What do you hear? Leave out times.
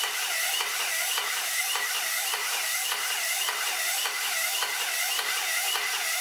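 Airless putty sprayer (Aspro 6000) spraying putty through a 535 tip.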